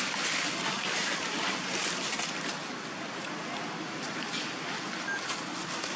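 Outdoor ambience of a steady rushing noise, like wind on the microphone, with scattered crackles of dry leaves.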